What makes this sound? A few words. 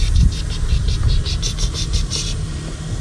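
insect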